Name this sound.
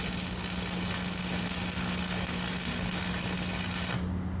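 arc welder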